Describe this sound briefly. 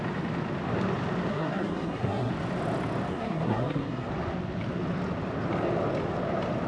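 Steady street noise heard from a moving bicycle in city traffic.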